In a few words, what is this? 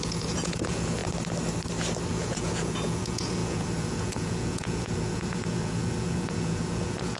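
clicks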